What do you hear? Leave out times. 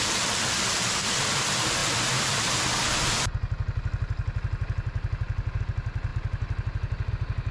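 Water rushing and falling over rocks, a loud steady hiss.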